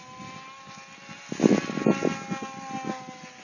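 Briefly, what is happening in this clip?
Electric motor and propeller of a radio-controlled model plane whining steadily high overhead.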